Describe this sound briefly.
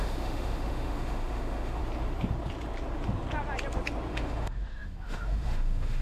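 Bus engine idling with a steady low rumble, with people talking in the background and a few knocks as passengers board.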